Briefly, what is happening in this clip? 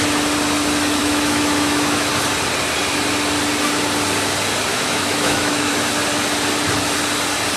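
Robot vacuum cleaners running.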